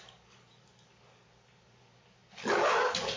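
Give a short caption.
Basset hounds barking at each other in play.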